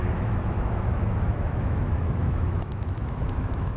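Steady outdoor noise of passing road traffic, with a low rumble underneath. About three seconds in comes a quick run of light, high ticks.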